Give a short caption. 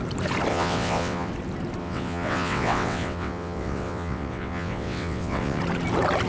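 Paddles of a two-person inflatable kayak dipping and splashing in seawater, stroke after stroke, over a steady low hum that drifts slightly in pitch.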